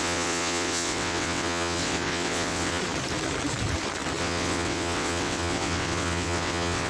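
Steady rain falling: an even hiss with many small drop ticks scattered through it.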